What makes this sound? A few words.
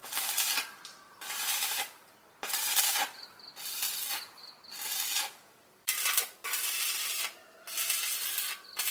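spray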